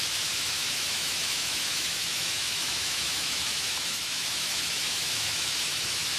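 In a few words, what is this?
noise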